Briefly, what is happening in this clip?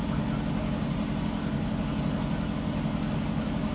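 Steady low hum with a soft hiss, unchanging throughout, with no rise and fall of breathing or snoring.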